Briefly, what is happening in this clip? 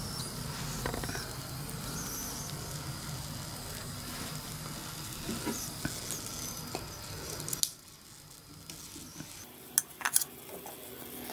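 Long metal tongs clicking against a wire grill over a charcoal hibachi and roasted chestnuts being set down in a ceramic dish: scattered light clicks and taps.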